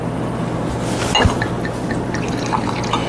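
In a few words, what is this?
pouring drink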